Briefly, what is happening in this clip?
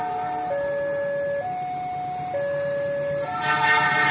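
Level-crossing warning alarm repeating its two-note chime while an express passenger train passes.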